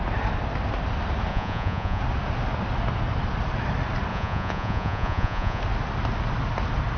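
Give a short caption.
Snowy city street ambience heard while walking: a steady low rumble of wind on the microphone under a haze of traffic noise.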